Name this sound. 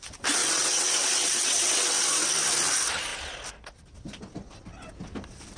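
angle grinder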